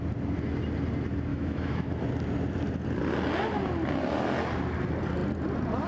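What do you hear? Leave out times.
Motorcycle engines in a slow group ride: a steady engine drone throughout.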